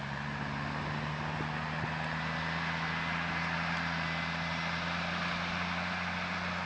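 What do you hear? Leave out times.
Fendt 820 tractor's six-cylinder diesel engine working under load as it pulls a six-furrow plough uphill.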